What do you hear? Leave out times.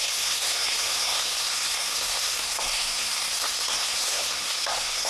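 Diced onion, jalapeño and green onion sizzling steadily in olive oil in a nonstick frying pan, with a spatula stirring them and scattered taps and scrapes of the spatula against the pan.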